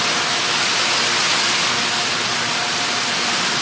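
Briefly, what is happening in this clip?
Steady loud rushing, hissing noise of shipboard machinery around a towed-sonar handling winch.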